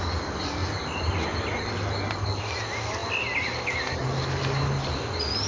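A steady high insect trill, with a few short chirps that bend in pitch and a low rumble underneath.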